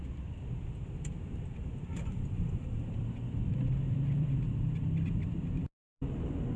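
Car engine and tyre noise heard from inside the cabin while driving, the engine hum growing louder about three and a half seconds in. The sound cuts out for a moment near the end.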